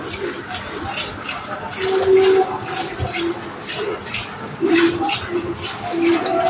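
A cow being milked by hand: jets of milk squirt into a pail at about two strokes a second. A faint steady tone joins about one and a half seconds in and grows stronger near the end.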